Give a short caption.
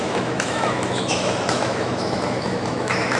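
Badminton hall ambience: background chatter of players and spectators.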